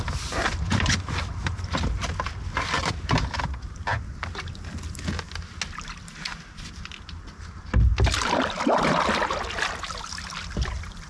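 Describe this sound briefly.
Knocking and clattering of gear against the hull and frame of an Ally folding canoe as it is loaded and boarded.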